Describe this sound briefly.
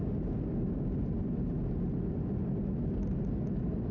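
Cabin noise of a Boeing 737-200 during its takeoff run and climb-out: the Pratt & Whitney JT8D turbofans running at takeoff thrust, a steady, dense, low-pitched din heard through the fuselage over the wing, mixed with runway rumble.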